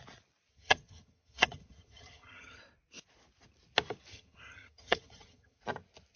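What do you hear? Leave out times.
Large kitchen knife chopping vegetables on a wooden cutting board: a few separate chops through green pepper and tomato.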